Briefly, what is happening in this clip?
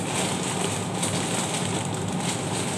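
Plastic snack wrappers and a plastic bag crinkling and rustling as packets are handled and stacked.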